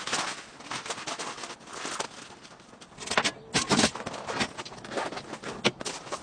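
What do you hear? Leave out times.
Nylon tent fabric rustling and rasping in irregular bursts as tent window panels are opened and rolled back by hand, with some footsteps on gravel.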